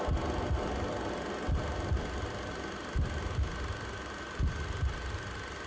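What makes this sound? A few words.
thumps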